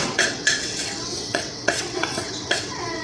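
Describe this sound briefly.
Metal spoon scraping and tapping against a ceramic plate.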